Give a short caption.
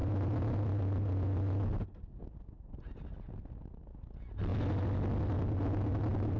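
Motorcycle engine running with its exhaust silencer removed: a very loud, steady drone at constant revs.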